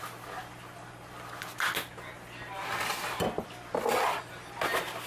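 Kitchen handling clatter: a sharp clack about one and a half seconds in, the loudest sound, then a few rustles and light knocks as dishes and containers are moved about on the counter.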